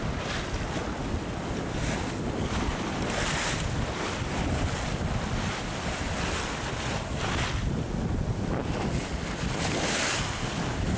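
Wind buffeting the microphone over the rush of water along a Cal sailboat's hull under sail. Several hissing splashes of spray come as the bow cuts through the waves, the loudest about nine and a half seconds in.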